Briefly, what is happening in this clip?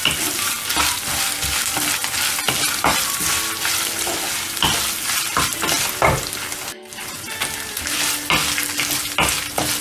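A wooden spatula stirring and scraping in a kadai while curry leaves, chopped coconut and urad and chana dal fry in hot oil, sizzling, with frequent taps and scrapes of the spatula against the pan.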